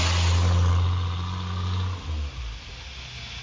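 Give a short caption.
Toyota Corolla rally car's twin-cam four-cylinder engine (2TG head on a 1800cc 3T block) revving and accelerating, its pitch rising and falling through the revs.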